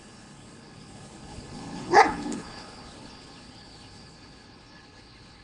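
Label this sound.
dog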